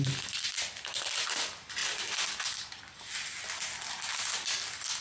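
Small plastic bag of diamond-painting drills crinkling in the hands as it is cut open with scissors: an irregular run of light rustles and crackles.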